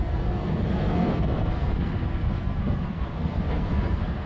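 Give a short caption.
4x4 vehicle driving, a steady engine and road rumble with wind buffeting the microphone and a few light knocks.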